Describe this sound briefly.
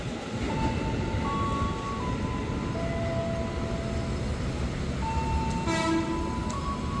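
A JR 205-series electric commuter train pulls out past the platform with a steady rumble of wheels on rail.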